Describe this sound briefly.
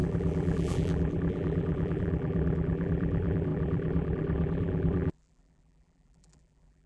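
Volkswagen TDI diesel engine cold start.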